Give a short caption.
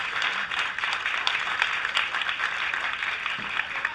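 A group of people clapping.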